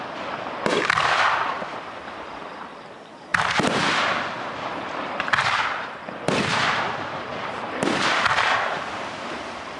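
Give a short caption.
Aerial firework shells bursting close overhead.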